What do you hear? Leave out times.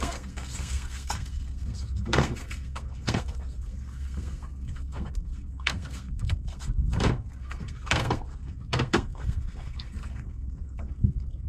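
Scattered knocks and thumps on a wooden boat's hull and bench as a squid handline is hauled in hand over hand, over a steady low hum.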